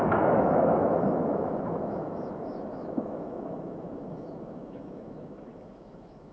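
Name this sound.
boom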